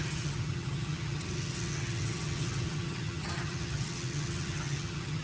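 Steady low mechanical hum with a constant drone, unchanging throughout.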